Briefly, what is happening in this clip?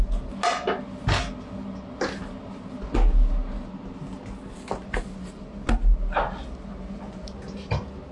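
Flat rounds of bread dough being slapped and pressed onto the wall of a clay tandoor oven: irregular sharp knocks, a few of them with a dull thump, over a steady low hum.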